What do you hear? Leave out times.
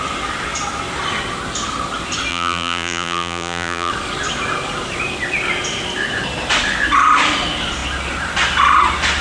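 Birds calling.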